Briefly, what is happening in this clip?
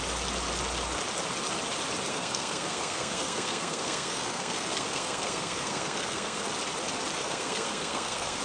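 Steady rain falling on a vehicle's windshield, heard from inside the cab.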